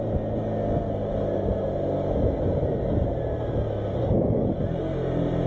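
KTM RC 125's single-cylinder 125 cc engine running steadily while the motorcycle is ridden along, mixed with rough wind rush.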